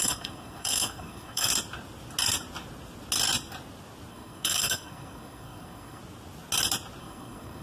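Ratchet wrench clicking in seven short strokes, spaced unevenly and further apart toward the end, as bolts are run in.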